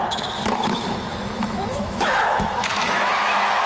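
Tennis ball struck by rackets in a rally, sharp knocks in the first second. About two seconds in, a stadium crowd breaks into loud cheering and applause as the set point is won.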